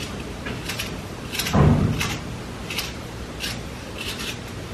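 Carving knife shaving wood in short strokes, about one every two-thirds of a second, with a louder low thump about two seconds in.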